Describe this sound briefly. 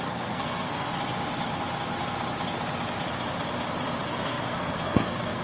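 Parked fire trucks and emergency vehicles idling: a steady engine drone.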